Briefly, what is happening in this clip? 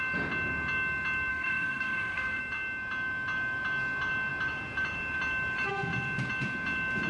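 Railway level crossing bells ringing in a steady, rapidly repeating pulse.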